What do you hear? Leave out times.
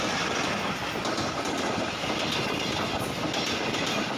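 Passenger express led by a GE U40 diesel-electric locomotive passing close by at speed without stopping.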